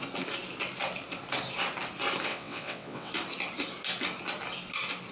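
A person chewing a mouthful of banh mi in crusty baguette: faint, irregular wet clicks and small crunches from the mouth.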